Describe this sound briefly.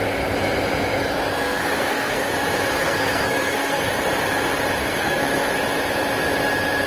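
Handheld hair dryer blowing steadily close by: a full rush of air with a faint steady whine in it. The tone of the rush shifts slightly a few times as the dryer is moved around the hair.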